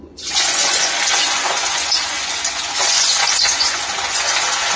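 Hot oil in a kadhai sizzling and crackling as a coated boiled baby potato is dropped in to deep-fry. The sizzle starts suddenly about half a second in, then carries on as a steady bubbling hiss with scattered pops.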